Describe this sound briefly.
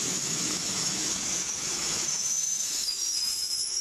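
Passenger train pulling into a station: the carriages rumble past along the platform with a steady high squeal of wheels and brakes.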